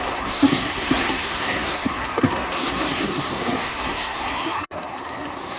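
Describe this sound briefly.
Thai-style sauce of sautéed shallots and garlic sizzling steadily in a hot electric pot as a wooden spatula stirs it, with a few soft stirring sounds.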